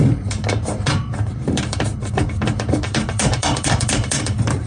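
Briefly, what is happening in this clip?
Sheet-metal access covers of a gas furnace being handled and fitted back on: irregular knocks and clunks with scraping and rubbing between them, and a couple of short pauses.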